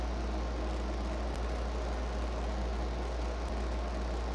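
Steady low hum with an even hiss over it, unchanging throughout: constant background noise in the room recording.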